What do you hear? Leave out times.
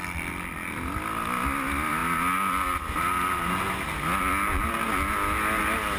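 Dirt bike engine, heard from a camera mounted on the bike, revving up and falling back again and again as the rider accelerates and shifts around a motocross track. A few sharp knocks from the bike come through along the way.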